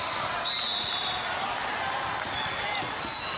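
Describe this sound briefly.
Hall noise from an indoor volleyball tournament: volleyballs being hit and bouncing, with players' voices calling across the courts.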